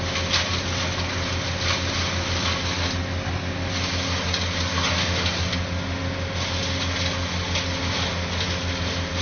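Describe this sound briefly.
Brush chipper running steadily, with a harsh grinding as branches are fed in and chipped; the chipping comes and goes in long stretches over the engine's steady hum.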